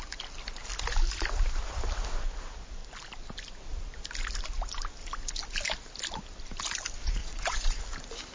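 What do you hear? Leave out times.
Water splashing in quick, irregular splashes at the surface, typical of a hooked Arctic grayling thrashing and fighting on the line.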